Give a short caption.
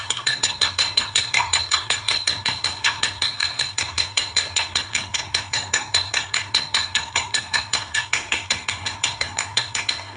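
A utensil beating egg white in a ceramic bowl.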